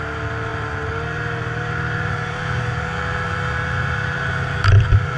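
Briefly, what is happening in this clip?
Snowmobile engine running steadily under way.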